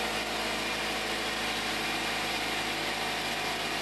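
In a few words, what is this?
air compressor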